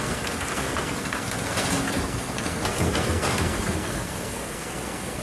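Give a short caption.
Kobelco hydraulic excavator's diesel engine running steadily.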